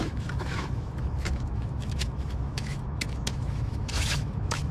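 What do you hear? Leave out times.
Steel trowel scraping and clicking against wet rapid-set concrete and the curb as the patch is packed and shaped, in many short irregular strokes. A steady low rumble runs underneath.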